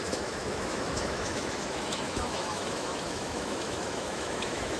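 Torrential rain pouring down: a steady, dense hiss of heavy rain on the ground and roofs, with a few nearer drops tapping now and then.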